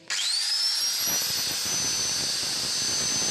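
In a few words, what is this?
angle grinder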